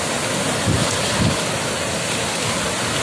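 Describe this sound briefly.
Water jetting under high pressure from a borewell pipe, a steady rushing hiss as the column shoots high into the air, with wind now and then buffeting the microphone. The bore is flowing on its own under strong underground pressure during the rains.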